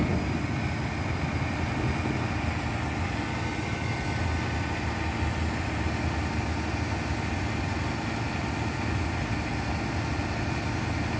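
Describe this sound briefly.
Front-loader garbage truck's diesel engine running at a steady idle.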